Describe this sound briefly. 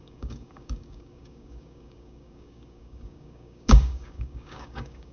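Chef's knife cutting through live European green crabs on a plastic cutting board to dispatch them: irregular sharp knocks of blade and shell against the board.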